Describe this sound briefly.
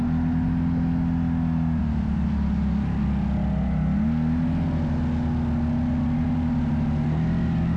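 Off-road vehicle engine running under load on a trail at a steady pitch. The pitch briefly dips and climbs back several times as the throttle is let off and opened again.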